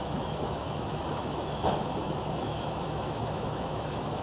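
Steady rushing background noise with one short, sharp click about two seconds in.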